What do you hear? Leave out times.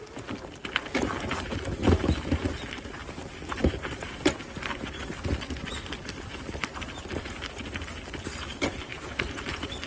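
Footsteps on a dirt path strewn with dry fallen leaves, irregular steps over a steady outdoor background hiss.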